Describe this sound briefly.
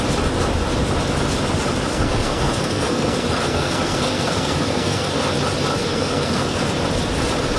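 1977 Gleaner M2 combine running, with strong wind rumbling on the microphone.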